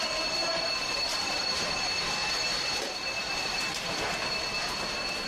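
Steady rushing, grinding noise of tsunami floodwater and wreckage, with a constant high-pitched whine over it and a few sharp knocks, the loudest about three seconds in.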